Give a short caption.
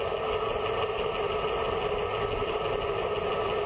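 Steady rush of wind and road noise on a bike-mounted camera's microphone while riding at speed in a group of road cyclists.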